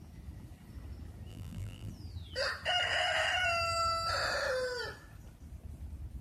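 Rooster crowing once: one long crow of about two and a half seconds, starting about two and a half seconds in and ending on a falling note.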